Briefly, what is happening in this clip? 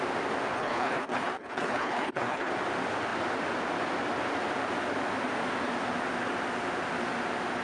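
Montreal Metro MR-73 rubber-tyred train pulling into an underground station, a steady loud rumble of the running train.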